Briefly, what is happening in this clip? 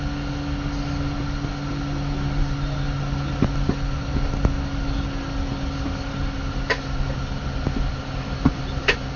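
A steady low hum over a faint hiss inside a closed ice-fishing tent in strong wind, with a dozen or so sharp ticks and snaps scattered through it.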